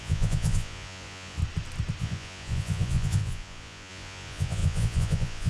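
Computer keyboard typing in several short bursts of keystrokes with pauses between.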